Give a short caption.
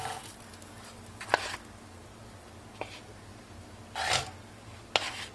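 Wooden spatula knocking and scraping against a stone-coated grill pan as the toasted sandwich rolls are pressed and lifted out. The sound is a series of separate knocks and clicks over a low steady hum.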